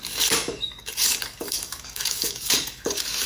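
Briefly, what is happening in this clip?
Retractable tape measure being handled: its extended blade and case rattle and click in irregular sharp knocks.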